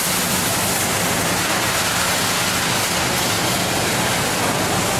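Loud, steady hiss of pressure-washer spray and wash equipment in a car wash bay, with a low motor hum underneath.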